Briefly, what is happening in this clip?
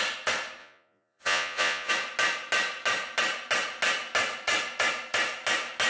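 Hand hammer beating the edge of a sheet-steel panel over a clamped angle-iron straight edge, folding it into a rolled edge.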